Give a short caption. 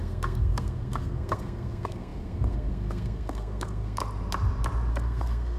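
Footsteps on stone stairs.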